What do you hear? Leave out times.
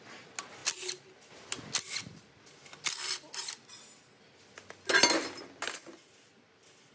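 Metal parts being handled and knocked: scattered clicks and knocks.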